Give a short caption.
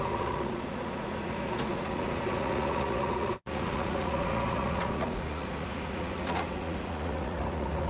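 Diesel engines of a JCB 3DX backhoe loader and a Kubota MU4501 tractor running steadily while soil is loaded into a steel trolley.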